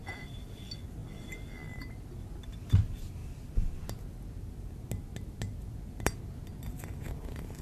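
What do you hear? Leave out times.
Glass mini-bar bottles being tapped and clinking.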